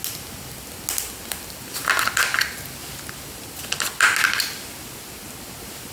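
Small plastic pot with two compartments being handled and its caps taken off: a few light plastic clicks, then two short clusters of clicking and fumbling, the sharpest click about four seconds in.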